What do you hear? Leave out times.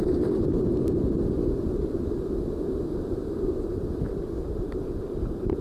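Ocean surf washing and rushing around a camera held down at water level, with wind buffeting the microphone. The water sounds dull and muffled.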